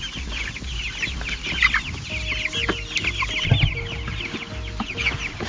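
A flock of chickens calling continuously, many short high falling peeps overlapping, as they crowd round a feeder. A couple of low thumps come about midway and near the end.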